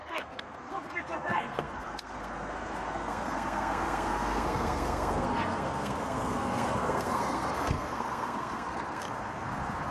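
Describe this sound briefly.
Road traffic on a wet road.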